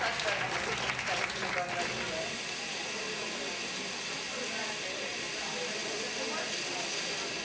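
Countertop blender running steadily: a motor hum with several even tones over a hiss. It stops near the end.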